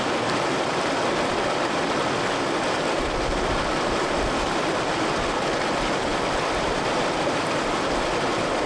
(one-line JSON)
{"title": "Seymour Valley Trailway", "date": "2011-08-04 12:23:00", "description": "Lower Seymour conservation reserve, north vancouver", "latitude": "49.37", "longitude": "-123.00", "altitude": "138", "timezone": "America/Vancouver"}